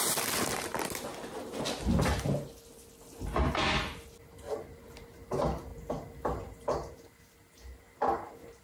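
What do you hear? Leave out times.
Stir-frying in a wok.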